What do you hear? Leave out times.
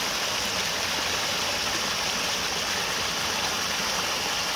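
Small mountain stream running over and between boulders, a steady splashing rush of water.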